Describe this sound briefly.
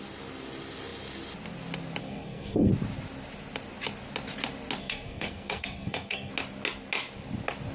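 Farrier's hammer tapping nails through a steel horseshoe into a horse's hoof.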